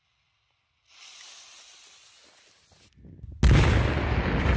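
A large firecracker charge going off with one sudden heavy bang about three seconds in, followed by a loud rumble that goes on. A quieter hiss comes before the bang.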